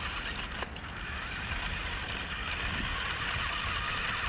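Small electric motor and gears of a toy-grade RC crawler whining steadily as it drives, growing louder toward the end, over a low wind rumble on the microphone.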